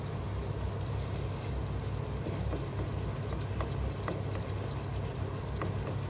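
Shrimp and tomato sizzling in a pot while a wooden spoon stirs them, with a few light clicks of the spoon against the pot, over a steady low hum.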